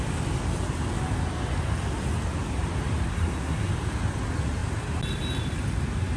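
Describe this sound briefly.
Steady outdoor city ambience: a continuous low rumble of road traffic, with a few brief faint high tones.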